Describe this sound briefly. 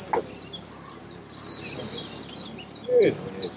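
Small birds chirping, many short high calls scattered through, over a steady high tone.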